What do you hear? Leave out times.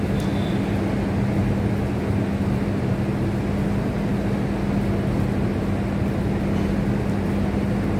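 A steady mechanical drone with a constant low hum, unchanging in level.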